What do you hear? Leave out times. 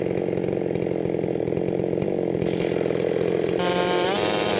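Husqvarna 390XP two-stroke chainsaw running hard at high revs.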